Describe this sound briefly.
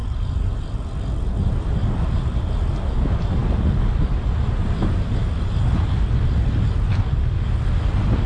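Steady low wind rumble on the microphone of a bicycle-mounted action camera while riding, mixed with the hum of the tyres rolling on asphalt.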